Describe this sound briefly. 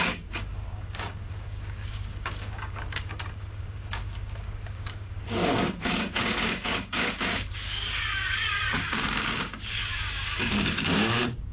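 Sharp knocks and taps in short bursts from hand work on a wooden cabin door.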